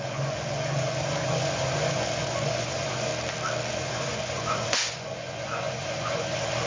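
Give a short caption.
Hand-cranked Wimshurst machine running with a steady whir from its spinning disks and light ticking, while long sparks snap across the gap between its discharge spheres.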